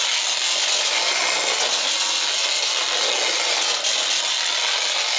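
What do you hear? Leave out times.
Clockwork tinplate toy train running round its tin track: a continuous whirring rattle of the wound spring motor and metal wheels on the tinplate.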